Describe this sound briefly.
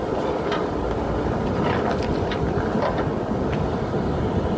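JCB 3DX backhoe loader's diesel engine running steadily under digging load, with scattered clatter of stones and rock.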